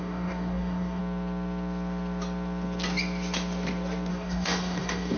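Steady electrical mains hum on the broadcast audio. From about two and a half seconds in come several sharp clicks of badminton rackets striking the shuttlecock in a rally, the loudest a little before the end.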